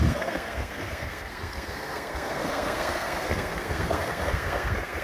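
Small waves washing onto a sandy beach, with wind rumbling on the microphone. The sound drops out for an instant near the end.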